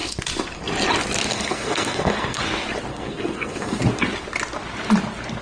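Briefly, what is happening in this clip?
Two people chewing a burrito bowl and tortilla chips: scattered wet mouth clicks and short crunches.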